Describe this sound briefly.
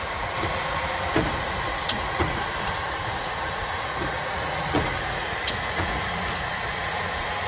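Depositor machine running through its cycle: a steady mechanical hum from the belt-driven drive.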